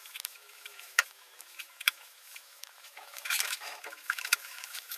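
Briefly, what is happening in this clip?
Wooden frame pieces, metal pins and steel rods handled on a workbench: scattered wooden knocks and light metallic clinks, a few of them sharp, louder taps, over a faint steady hum.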